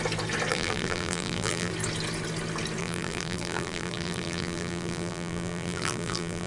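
A thin stream of water pouring faintly from a stainless steel Travel Berkey chamber into a plastic Brita pitcher, over a steady low hum.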